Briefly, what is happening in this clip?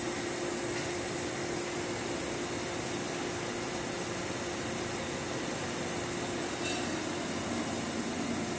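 Steady mechanical hum and whir from a Doosan HP 4000 II horizontal machining center with its equipment running, carrying a steady low drone.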